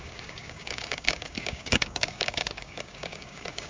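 Footsteps through grass with rustling and clicking from handling the camera and rod, and one sharp knock about two seconds in.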